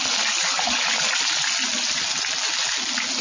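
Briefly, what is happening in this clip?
Unbreaded chicken legs deep-frying in hot oil in a cast iron wok.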